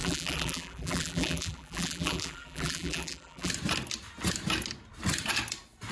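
Yamaha Aerox scooter's two-stroke engine being kicked over again and again on its kickstarter, with a compression gauge in place of the spark plug. It makes a rhythmic clatter a little faster than once a second while the engine turns over without firing. This is a compression test, and the gauge builds to about 100–110 PSI, a healthy reading for the stock cylinder.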